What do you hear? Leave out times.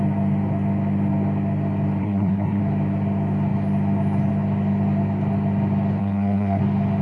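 Hoover All In One washer-dryer running with a steady, even hum while its drum turns slowly full of foam. The sound goes with sudslock, where the machine holds back from a fast spin because of too many suds.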